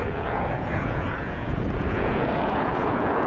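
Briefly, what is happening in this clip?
Dassault Rafale C fighter's twin Snecma M88 turbofans running at high power with afterburner as the jet manoeuvres overhead: a dense, steady jet noise.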